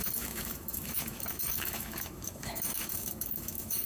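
Metal handle rings of a woven handbag clinking and clicking irregularly as the bag is handled, with small rustles from the woven strips.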